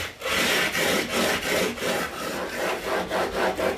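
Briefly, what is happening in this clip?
Steel plane iron in a Veritas Mk.II honing guide scraped back and forth on 220-grit wet/dry sandpaper, grinding its bevel down to 25 degrees. One long stroke.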